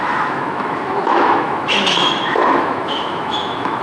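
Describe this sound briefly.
Tennis rally on a hard court.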